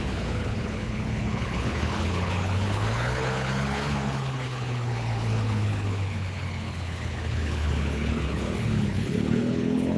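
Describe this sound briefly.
Single-cylinder engine of a Honda Vario 150 scooter, bored up with a 59 mm piston, running through a CLD Racing C3 round aftermarket exhaust and revved up and back down several times.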